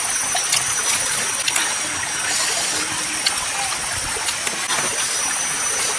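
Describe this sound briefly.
Insects chirring steadily in a high, even drone. A few brief sharp clicks come through.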